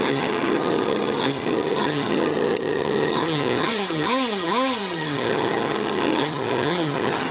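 Small two-stroke engine of an RC speedboat running out of the water, idling with a few quick throttle blips that make the pitch rise and fall, two of them close together about three and a half to four and a half seconds in.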